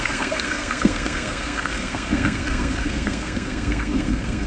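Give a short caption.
Bathwater trickling in a tub full of foam, a steady hiss with many tiny crackling pops.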